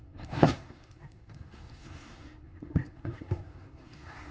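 Cardboard shipping box being pulled open by hand: flaps rustling and scraping, with a sharp crack about half a second in and a dull knock about three seconds in.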